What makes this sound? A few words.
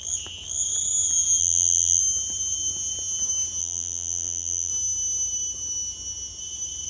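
insects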